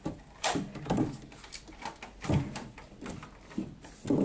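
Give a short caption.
Drawer of an IKEA MICKE desk being fitted into the desk: a series of separate knocks and short sliding scrapes as it is pushed into place.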